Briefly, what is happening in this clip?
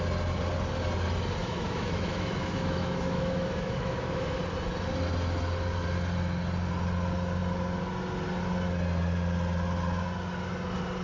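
Kubota tracked combine harvester running as it works the field: a steady engine and machinery drone with a few held tones in it, swelling and easing slightly in level.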